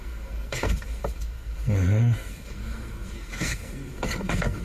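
Plastic centre-console trim pieces of a Toyota Land Cruiser 200 giving a few light clicks and knocks as they are handled and test-fitted. A short hummed voice sound comes about two seconds in.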